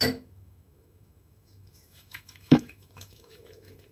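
Hands rubbing together with faint wet squishing and small clicks, with two sharp taps right at the start and another about two-thirds of the way in.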